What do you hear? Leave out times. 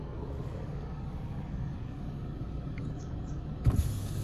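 Car driving slowly, heard from inside the cabin as a steady low rumble.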